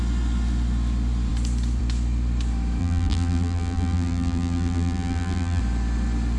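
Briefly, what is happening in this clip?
Kubota LX2610 compact tractor's three-cylinder diesel engine running steadily while it works the loader grapple.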